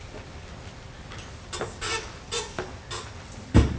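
Footsteps of a man walking up onto a stage riser: a few light steps, then one heavy thud on the stage near the end.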